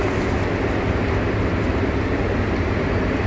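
Steady low rumble of vehicle traffic noise.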